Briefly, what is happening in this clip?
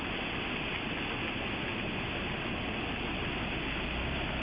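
Steam and sulfur gas venting from a fumarole, a steady rushing hiss.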